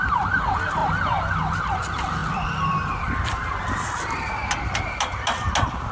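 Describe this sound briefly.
Emergency vehicle siren in its fast yelp pattern.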